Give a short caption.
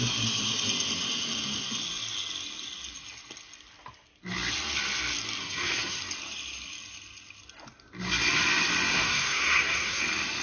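Flex shaft rotary tool spinning a diamond cutoff wheel, grinding a small piece of lapis lazuli down to fit a ring inlay.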